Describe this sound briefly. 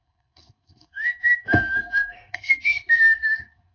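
A man whistling in amazement.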